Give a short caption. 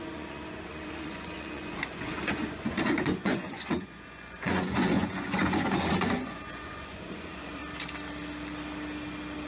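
Rigid hydraulic concrete pulverizer on an excavator crushing reinforced concrete: loud bursts of cracking and grinding as the jaws bite, over the excavator's engine running steadily. The bursts come several times, with stretches of only the engine hum between them.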